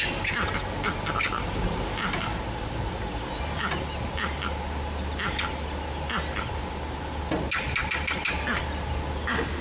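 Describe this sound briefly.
Vervet monkeys giving alarm calls, warning each other of danger: clusters of short, sharp calls, repeated several times.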